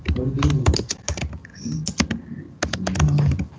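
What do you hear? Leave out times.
Typing on a computer keyboard: irregular runs of quick key clicks broken by short pauses.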